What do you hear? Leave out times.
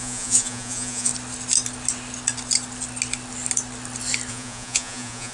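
Light scattered clicks and taps of a small model airliner and its stand being handled in the hands.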